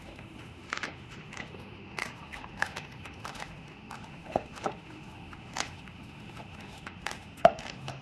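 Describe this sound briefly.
A Shar-Pei and a Welsh Corgi chewing homemade dog treats up close.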